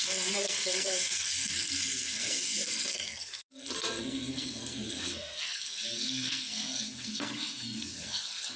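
Ginger-garlic paste sizzling in hot coconut oil in a metal pan, loud and hissing at first. After a brief break about three and a half seconds in, the sizzle is quieter, with a steel spoon stirring and scraping against the pan and a few sharp clinks.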